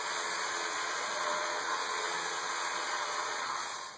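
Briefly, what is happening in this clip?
Eastman Chickadee electric rotary shear running as it cuts through denim, a steady motor whine whose pitch dips and rises a little under the load of the cloth.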